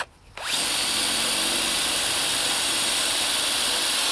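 Cordless drill with a twist bit boring through the steel of a bulkhead door frame, spinning up about a second in and then running steadily under load.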